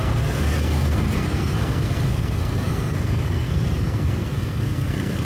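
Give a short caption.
Busy street traffic, mostly motorbikes with some cars: a steady rumble of engines and road noise, with snatches of people's voices now and then.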